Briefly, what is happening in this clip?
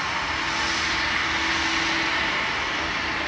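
Jet airliner's engines running steadily at low power as it taxis.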